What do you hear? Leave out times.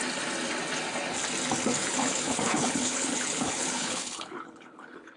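Sink faucet running full, water splashing into the basin and over a stoneware crock being rinsed by hand, with a few knocks as the crock is handled.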